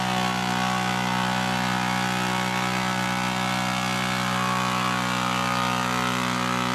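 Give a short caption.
Big-tire mud ATV's engine held at steady revs, one constant pitch, while its tires spin and churn in thick mud.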